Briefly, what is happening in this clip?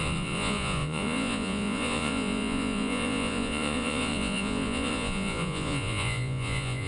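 Rally car engine heard from inside the cabin at full stage pace. Its note climbs and drops again and again with gear changes and throttle lifts, over steady tyre and gravel noise from the dirt track.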